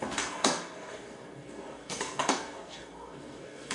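Metal spoon scraping and clinking against a stainless steel mixing bowl while potato salad is stirred, a handful of strokes in two clusters: near the start and a little past halfway.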